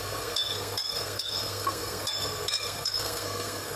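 Sharp, ringing clinks in two runs of three as a small ceramic plate is tapped to knock whole spices (cumin seeds) off it into a cooking pot.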